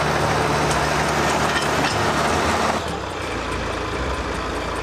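John Deere crawler dozer's diesel engine running steadily close by with a low hum. About three seconds in it drops to a quieter, more distant engine sound.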